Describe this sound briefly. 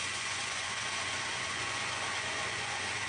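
Drill press driving a hole saw through a wooden board.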